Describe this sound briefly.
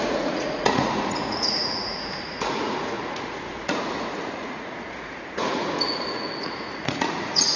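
Tennis rally.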